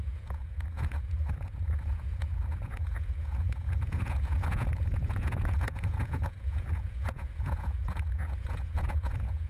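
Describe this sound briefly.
Wind buffeting an action camera's microphone on a sailing windboard, a steady low rumble, with the board slapping and hissing over choppy water in quick, irregular splashes.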